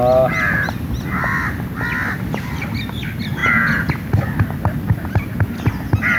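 Crows cawing repeatedly, with a run of short sharp clicks in the second half.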